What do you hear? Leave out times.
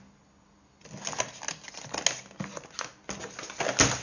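Cardboard box flaps and plastic pouches rustling and crinkling as they are handled and pulled from a box, in three stretches of irregular rustles and clicks with short pauses between.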